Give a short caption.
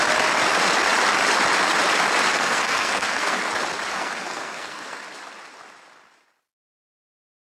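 Live concert audience applauding.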